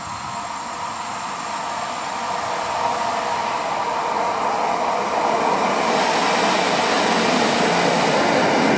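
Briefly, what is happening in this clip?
Two coupled EN57AL electric multiple units running into the station alongside the platform.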